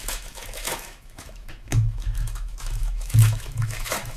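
2022-23 Upper Deck Series 1 hockey trading cards being slid and flipped through by hand: a run of quick, papery swishes and rustles as each card is moved off the stack.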